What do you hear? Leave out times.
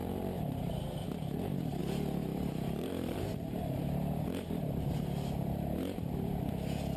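Dirt bike engine heard from the bike being ridden, revving up and down as the throttle is worked on a bush trail.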